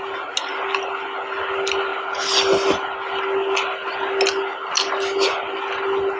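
Close-miked eating of Maggi instant noodles: a fork clicking and scraping against a glass bowl as noodles are twirled, sharp ticks scattered through, with wet chewing and a breathy slurp-like rush about two and a half seconds in. A steady low hum runs underneath.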